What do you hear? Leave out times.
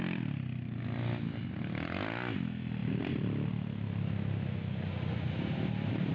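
Racing motorcycles revving hard on a dirt track, engine pitch rising and falling as riders accelerate and pass. Engine noise from the field keeps on after the bikes in view have gone by.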